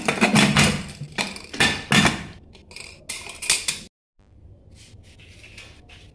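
Hawkins pressure cooker lid clattering and clanking against the pot's metal rim as it is fitted and locked shut: a rapid run of sharp metal knocks that fades into softer clicks. After an abrupt break near the middle, only a faint kitchen hum with a few light ticks remains.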